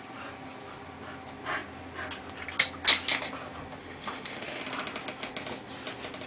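A golden retriever puppy and a Lhasa Apso play-wrestling: scuffling, with a few short sharp sounds about two and a half seconds in, then a rapid patter of clicks.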